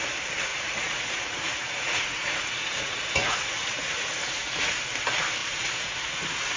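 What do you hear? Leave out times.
Shrimp, onion and chili in a thick curry sauce sizzling in a nonstick wok as a slotted spatula stirs and scrapes through them.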